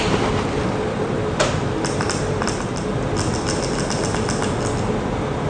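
Small tactile push-buttons on a robot's circuit board clicking as a program is keyed in: a knock of handling, then a quick irregular run of about a dozen light, high clicks.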